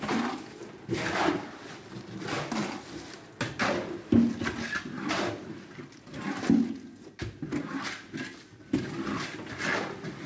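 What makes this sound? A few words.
shovel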